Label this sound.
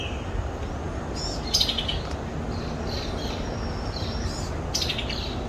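bird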